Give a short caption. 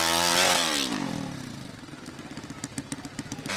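Dirt bike engines revving hard on a steep hill climb, the pitch rising and falling as the throttle is worked.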